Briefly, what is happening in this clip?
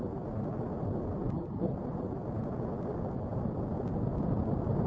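Strong wind from a fire tornado rushing and buffeting the microphone in a steady, dense rush of noise.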